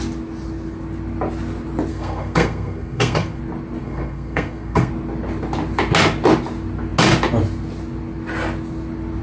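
Plastic clicks and knocks as an embroidery hoop is handled and fitted onto the carriage arm of a CNY E900 embroidery machine, scattered throughout, with the sharpest few coming close together about two-thirds of the way through. A steady low hum runs underneath.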